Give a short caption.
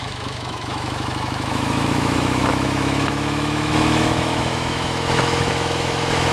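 BSA A65 650 cc parallel-twin engine, freshly rebuilt and being run in, pulling on the road: its note rises and falls several times as the rider accelerates and backs off, with brief dips between, over steady wind noise on the microphone.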